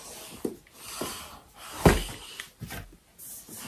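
A large cardboard advent calendar box being handled and turned around: rustling and scraping, with a dull thump about two seconds in.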